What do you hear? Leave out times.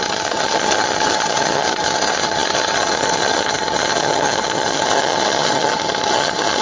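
MIG/MAG welding arc from a 500-amp semiautomatic welder laying a fillet weld.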